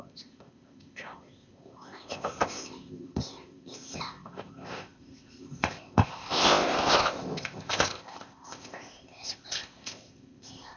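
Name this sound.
whispering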